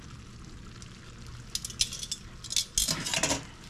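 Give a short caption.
Angel hair pasta and garlic butter sauce sizzling in a pan.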